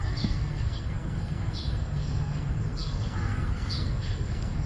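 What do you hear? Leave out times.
Small birds chirping faintly.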